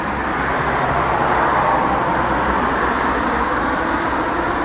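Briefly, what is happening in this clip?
Jet airliner overhead, its Rolls-Royce Trent 700 engines heard from the ground as a steady, even roar.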